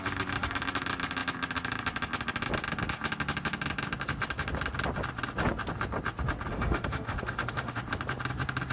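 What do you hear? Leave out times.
Arctic Cat ZR440 snowmobile's two-stroke twin engine, just caught from a cold start on choke, settling into a steady idle.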